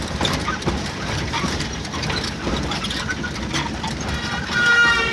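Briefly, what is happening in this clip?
Engine and road rumble inside the cab of a moving vehicle, with short horn toots.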